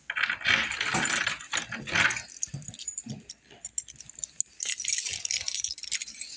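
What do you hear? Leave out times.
Irregular jangling and clinking of small metal objects in short bursts, with rattling in between and short pauses.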